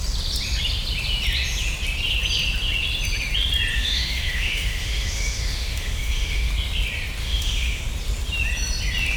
Sielsian Park, Chorzów, Siemianowice - park ambience /w light rain
Śląski Park Kultury, Silesian Park, ambience within park, deep drone from rush hour traffic far away, a few cyclists passing by
(Sony PCM D50, DPA4060)
Chorzów, Poland